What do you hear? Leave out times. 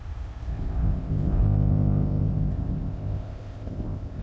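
Khlong Saen Saep canal express boat's diesel engine revving to pull away from the pier, its propeller churning the water.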